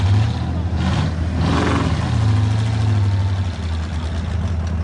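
Modified off-road truck's engine working hard as the truck pushes through a deep mud pit: the revs rise and fall sharply about half a second in, then hold at a steady high drone.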